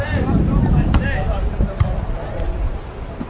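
Two sharp smacks of a beach volleyball against hands, about a second apart, the second louder, over faint background voices.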